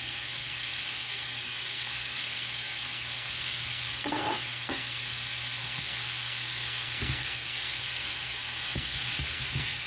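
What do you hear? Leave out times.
Sliced smoked turkey sausage sizzling as it sautés in a frying pan, a steady hiss over a low steady hum.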